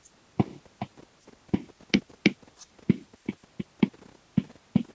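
About a dozen faint, irregular taps of a stylus on a tablet's glass screen during handwriting.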